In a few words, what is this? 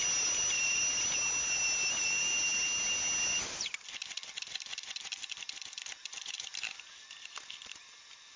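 power tool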